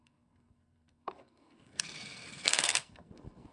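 Cordless power screwdriver driving a small hex cap screw into the aluminium knuckle of an RC motorcycle's rear suspension. It runs for about a second, starting about two seconds in, and gets louder in a short, rapid rattle just before it stops. A single click comes just over a second in.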